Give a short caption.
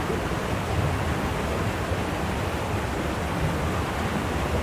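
Waterfall: falling water making a steady, even rush that does not change.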